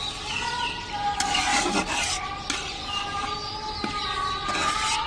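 Metal spatula stirring a simmering curry in a metal karai, scraping and clinking against the pan now and then, over a steady tone in the background.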